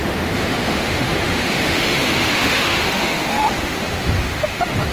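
Ocean surf washing in around a wader in shallow water, a steady rushing hiss that swells as a wave runs through about two to three seconds in.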